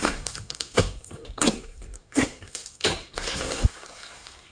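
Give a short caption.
Glossy slime mixed with small beads and glitter being squeezed, kneaded and stretched by hand, giving a dense run of irregular crackles and clicks.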